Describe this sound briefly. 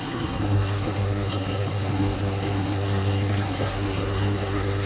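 Steady bubbling and trickling of water in a small plastic fish tub, over a low, steady electric hum from the aeration pump.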